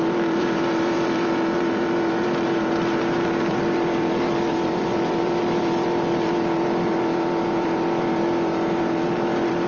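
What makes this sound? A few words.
boat engine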